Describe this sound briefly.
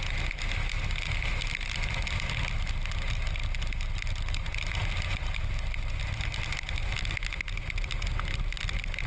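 Harley-Davidson motorcycle's V-twin engine running steadily at road speed, mixed with rush from wind and rain, and faint ticks of raindrops hitting the camera.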